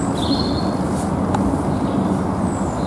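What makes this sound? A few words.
siren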